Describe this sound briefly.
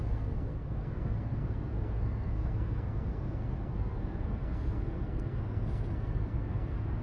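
Steady low engine rumble with a constant drone under an even wash of outdoor noise.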